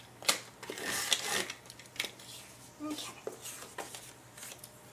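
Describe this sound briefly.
Paper cards being handled on a paper trimmer and laid onto a binder's pages: rustling with scattered sharp taps and clicks.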